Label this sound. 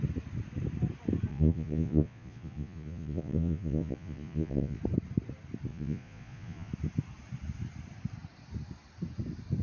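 wind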